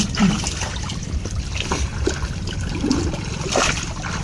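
Wet mud squelching and slapping as hands grope and scoop through it for fish in a drained pond, with scattered soft splashes, the loudest a little before the end.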